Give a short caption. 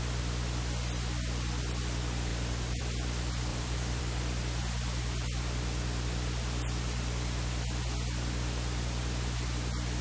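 Steady static hiss over a low electrical hum, with no other sound coming through.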